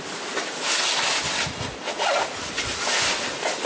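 A knock as the camera is set down on a wooden windowsill, followed by irregular rustling and scraping noises, with a short squeak about two seconds in.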